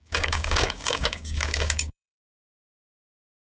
plastic toy foley
me messing around and making sounds with a plastic toy. recorded at my desk.
foley, hit, plastic, rustling, toy